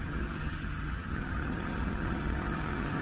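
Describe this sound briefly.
Honda ATV engine running at a fairly steady pace while riding over sand, with a low wind rumble on the microphone and a few short jolts from bumps.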